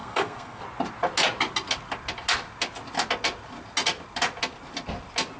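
A hand tool working at the door-jamb switch of a 1985 Chevy K10 truck: a run of sharp, irregular clicks, about four a second, starting just under half a second in.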